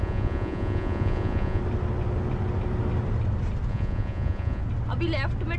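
Inside a semi-truck cab while driving: a steady, low rumble of the truck's engine and road noise.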